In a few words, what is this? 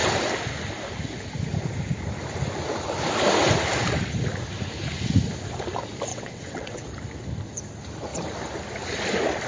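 ocean waves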